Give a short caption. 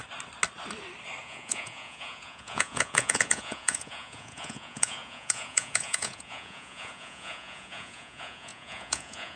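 Plastic toy engine moving over plastic toy-railway points, giving irregular clicks and clatter.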